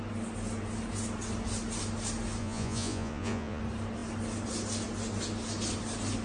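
A knife scraping along a whole fish in quick repeated strokes, a few a second, as the fish is scaled. Under it runs a steady low electrical hum.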